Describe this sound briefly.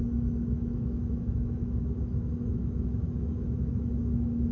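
Steady cabin drone of a Boeing 717-2BL airliner: rumble of its rear-mounted Rolls-Royce BR715 jet engines and airflow, with a steady low hum on top.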